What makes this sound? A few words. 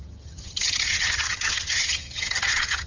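crushed snacks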